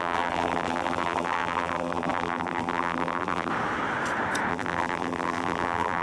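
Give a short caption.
Road traffic on the road alongside: a continuous wash of passing cars and tyre noise that swells and eases as vehicles go by.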